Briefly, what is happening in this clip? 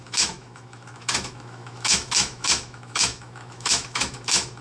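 Smith-Corona Electra 120 electric typewriter being typed on, its keys and typebars striking in irregular bursts over the steady hum of its motor.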